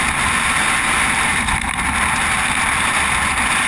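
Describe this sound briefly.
Steady rush of wind and road noise from a GoPro mounted on a road bike riding at speed.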